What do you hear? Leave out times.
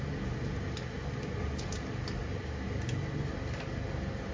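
Water boiling in a frying pan on a stove burner.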